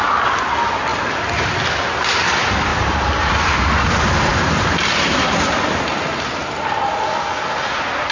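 Ice hockey play: three sharp knocks of puck and sticks, spread a few seconds apart, over a steady scraping of skates on ice, with a low rumble midway and faint distant shouts.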